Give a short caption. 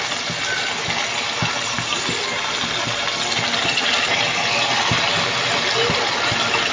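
Onions, tomatoes and green chillies frying in hot oil in a wok: a steady sizzle with scattered small pops and crackles as the tomatoes soften.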